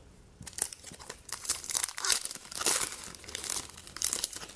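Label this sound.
card pack wrapper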